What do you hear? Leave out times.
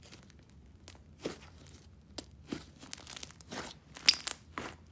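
Inflated clay slime squeezed and stretched by hand, giving irregular crackles and small bubble pops as the trapped air is pressed out.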